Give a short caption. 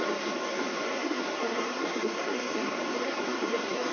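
Small high-speed motor running steadily under load with a constant high whine, typical of the powered cutter spindle on a rose engine lathe taking a cut in the wood.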